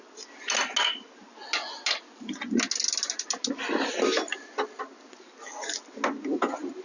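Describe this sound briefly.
Ratchet wrench clicking in short runs, with metal clinks of the socket on the bolts, as the cylinder head bolts are turned through their final angle in 45-degree swings.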